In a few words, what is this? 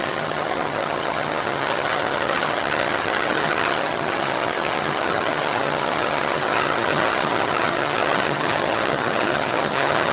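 wind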